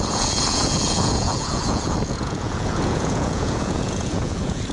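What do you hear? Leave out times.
Wind buffeting the microphone with a low, steady rumble, over the wash of surf.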